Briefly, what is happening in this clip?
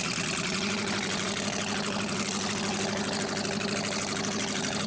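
Inboard engines of an Aeromarine performance powerboat running at low speed, steady and deep. A little way in they grow louder.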